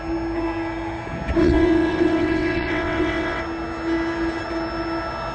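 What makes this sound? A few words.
router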